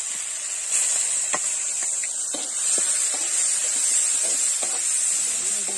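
Spice paste sizzling steadily in hot oil in a cooking pan, with a few light clicks.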